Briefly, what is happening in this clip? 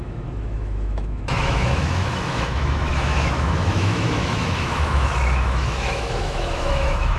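Scania R410 truck's diesel engine running under load, its rumble swelling and easing as the truck is rocked forward and back to free it from snow and ice.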